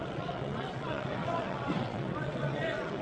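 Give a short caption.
Background crowd voices in a large sports hall.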